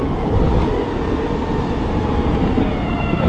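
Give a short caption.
Electric skateboard motors whining as the board accelerates and slows.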